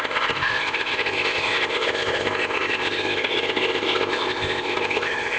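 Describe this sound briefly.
Model freight train of covered hoppers rolling past with a steady clatter of wheels on track.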